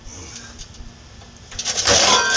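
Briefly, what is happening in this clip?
Metal parts of an old Craftsman radial arm saw clanking as its arm and motor head are pulled loose and set down on concrete.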